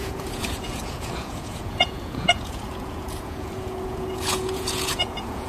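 Metal detector giving a few short beeps as its search coil is swept over dug soil, over a faint steady low tone.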